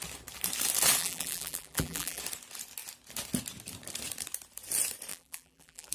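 Clear plastic bags of Lego pieces crinkling as they are handled, with two light knocks about one and a half and three seconds in.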